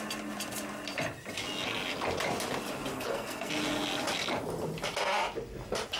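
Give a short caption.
Flatbed film editing table running film through its plates and rollers.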